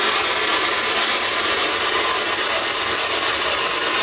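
Steady radio static hiss from a ghost hunter's spirit box.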